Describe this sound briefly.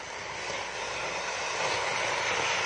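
Several pookkutti (flowerpot fountain fireworks) burning together as they drive a homemade propeller rotor, giving a loud, steady hissing rush.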